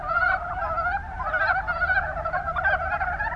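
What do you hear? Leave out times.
A chorus of mountain brown frogs (Rana ornativentris) calling: many short croaks overlapping without a break.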